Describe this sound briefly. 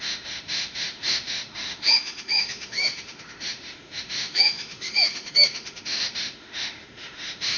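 Puff-throated babbler calling: short, high whistled phrases repeated again and again with brief pauses, over a busy clicking background.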